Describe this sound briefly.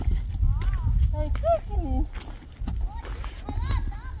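Footsteps crunching and clacking on loose stony ground as several people walk downhill, with voices calling out in short, drawn-out notes that rise and fall in pitch. A low rumble of wind on the microphone runs underneath.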